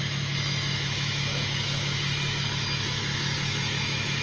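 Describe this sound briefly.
2008 Ram 2500's Cummins 6.7-litre inline-six turbo-diesel running at low speed, growing louder as the truck backs in close.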